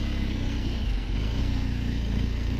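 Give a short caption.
BMW R 1250 GS Adventure's boxer-twin engine running under way at low speed, its revs rising and falling.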